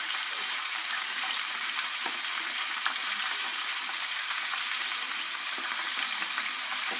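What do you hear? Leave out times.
Breaded chicken pieces deep-frying in a saucepan of hot oil: a steady sizzling crackle.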